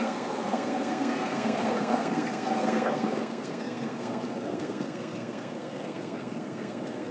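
Liquid running and trickling in the tanks of a dip-and-dunk film processor, over a faint steady hum. It gets quieter about three and a half seconds in.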